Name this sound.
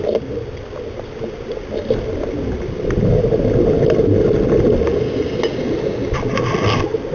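scuba regulator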